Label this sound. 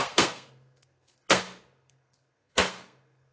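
pistol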